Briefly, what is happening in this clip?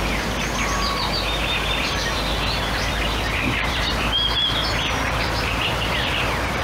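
Several small birds singing and chirping at once, a steady mix of quick chirps and short falling whistled notes, over a faint steady low hum.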